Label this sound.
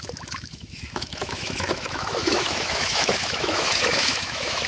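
wading water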